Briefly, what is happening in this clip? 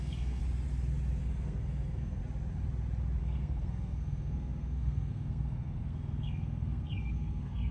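Semi truck's diesel engine running steadily.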